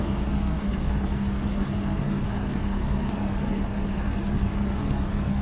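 A continuous high-pitched trill of rapid, even pulses, over a low steady hum.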